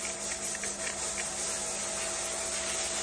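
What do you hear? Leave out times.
Steady hum of dental-lab machinery.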